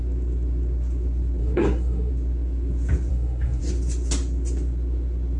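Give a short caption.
A small puppy moving about on a laminate floor and nosing at a broom: a few short soft knocks and clicks over a low steady hum.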